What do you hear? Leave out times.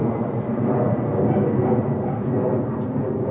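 Wind buffeting the camera microphone.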